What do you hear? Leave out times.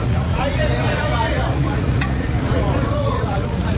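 Busy street ambience: a steady low vehicle-engine rumble and traffic noise under the overlapping voices of people talking.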